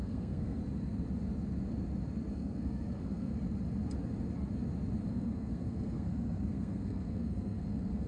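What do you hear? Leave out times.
Steady low cabin rumble of an Airbus A320neo on landing approach: airflow and its Pratt & Whitney PW1100G geared turbofan engines heard from a window seat beside the wing, with a faint steady hum over it.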